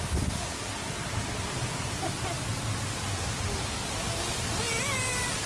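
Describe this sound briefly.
Steady rushing hiss of a waterfall's falling water and spray.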